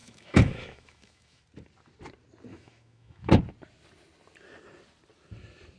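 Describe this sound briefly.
Car doors being shut.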